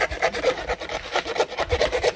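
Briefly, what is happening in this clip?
A hand tool scraping and chipping at the concrete around a recessed meter socket box.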